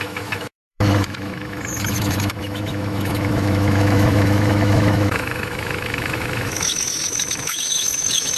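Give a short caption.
Small metal lathe running with a steady motor hum while a tailstock drill chuck drills a small brass part. It breaks off and resumes at several cuts.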